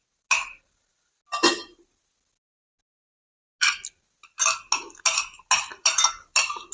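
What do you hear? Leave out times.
Metal spoon and fork clinking and scraping against a plate as fried catfish is picked apart.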